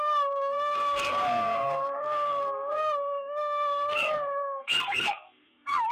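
Dog howling: a long, steady note with wavering cries over it, breaking off about four and a half seconds in into two short yips.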